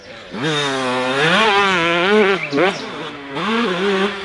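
Dirt bike engine revving as the bike rides, starting about half a second in. Its pitch rises and falls repeatedly with the throttle, with a quick sharp rev about three seconds in.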